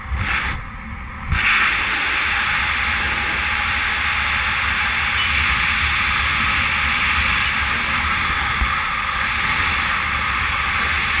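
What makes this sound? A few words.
wind noise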